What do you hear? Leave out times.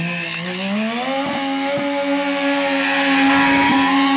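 Stunt motorcycle engine revving.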